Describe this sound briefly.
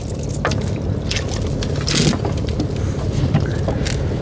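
Small motorboat's engine running steadily, with scattered knocks and clatters of gear handled on board.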